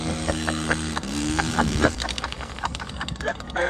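Small two-stroke pocket-bike engine running with a steady buzz, rising in pitch about two seconds in, then giving way to a rougher noise as the bike is ridden off; laughter over it.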